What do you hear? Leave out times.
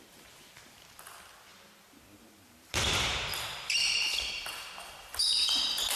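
Table tennis in a sports hall.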